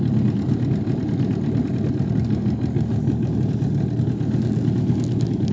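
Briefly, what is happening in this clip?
Small boat's outboard motor running steadily, an even low drone.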